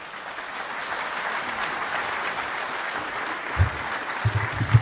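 Audience applauding steadily in a large hall. A few low thumps come in about three and a half to four and a half seconds in.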